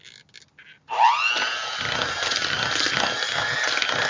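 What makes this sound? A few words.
hand mixer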